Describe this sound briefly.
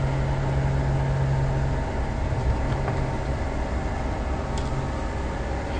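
A steady machine hum with several steady tones, as from a running motor.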